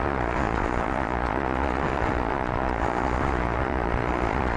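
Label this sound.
ambient noise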